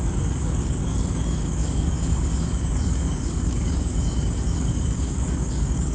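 Steady high-pitched insect drone over a low, even rumble of outdoor background noise.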